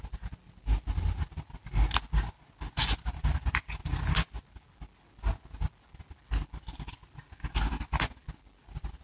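Tarot cards being slid off a deck one at a time and laid on a pile: soft sliding and rustling, with three sharp card snaps, the loudest about four and a half seconds in.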